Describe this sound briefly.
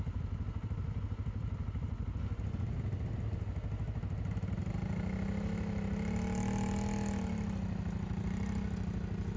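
CFMoto ATV engine running under way, its pitch rising and falling with the throttle.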